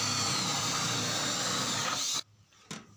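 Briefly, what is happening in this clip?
Handheld electric drill running as it bores holes.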